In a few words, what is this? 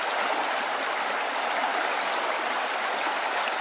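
hot tub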